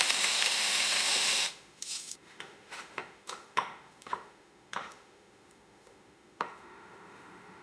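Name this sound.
spatula stirring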